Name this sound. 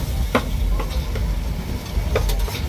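utensils on bowl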